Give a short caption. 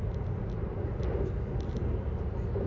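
Steady low rumble of a CR400BF Fuxing high-speed electric multiple unit running on the line, heard from inside the passenger car, with frequent faint ticks and rattles over it.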